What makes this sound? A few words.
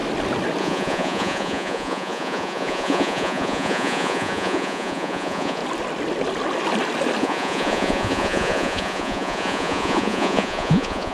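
waves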